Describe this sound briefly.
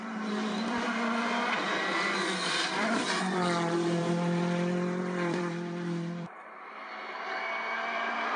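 Ford Fiesta R5 rally car's turbocharged 1.6-litre four-cylinder engine at full stage pace, revs climbing and dropping in steps through quick gear changes, with a few sharp cracks.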